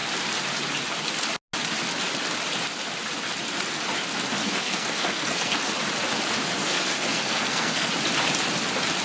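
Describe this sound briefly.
Heavy hail falling steadily: a dense, unbroken clatter of countless small hailstones hitting the ground and plants.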